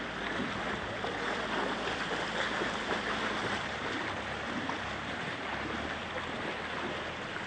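Steady rushing noise of flowing floodwater.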